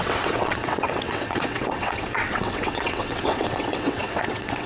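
Close-miked eating sounds of fufu with soup and chicken eaten by hand: soft wet chewing and lip smacks with scattered small clicks, one sharper click about two seconds in.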